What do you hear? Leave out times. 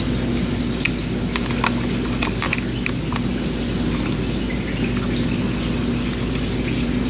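Bath bomb fizzing in a tub of water.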